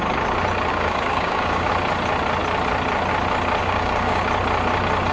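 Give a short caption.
A 5.9-litre 12-valve Cummins turbo diesel in a 1995 Dodge Ram 3500 idles steadily. It is running on freshly installed injectors that have just come back from testing.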